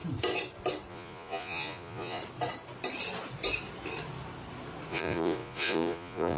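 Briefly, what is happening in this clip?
Metal fork and spoon clinking and scraping on a ceramic plate, gathering up the last of a plate of fried instant noodles and egg. The clinks come irregularly, in short clusters of several strikes.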